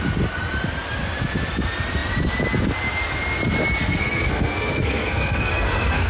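Jet airliner's engines spooling up on the runway for takeoff: a whine rising steadily in pitch over a rushing engine noise that grows louder toward the end. Irregular low rumbles run underneath.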